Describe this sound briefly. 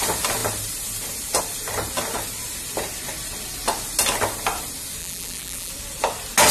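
Spice paste sizzling in a kadai as it is fried down (kosha), stirred with a spatula that knocks and scrapes against the pan now and then.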